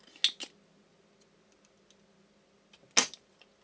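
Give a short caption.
Spring-loaded solder sucker (desoldering pump) snapping as it fires, four sharp snaps in two pairs, sucking molten solder off the pins of a worn mouse microswitch to free it from the board.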